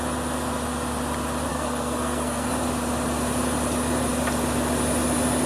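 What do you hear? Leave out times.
Massey Ferguson tractor's engine working steadily under load, pulling front- and rear-mounted ploughs through the soil, with a thin high whine above the engine note. It grows louder as the tractor comes closer.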